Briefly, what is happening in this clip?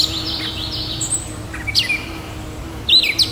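Gray catbird singing.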